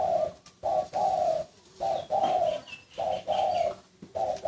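A caged zebra dove cooing: repeated two-part phrases, a short note then a longer rolling coo, about one phrase a second. Faint higher chirps sound in between near the middle.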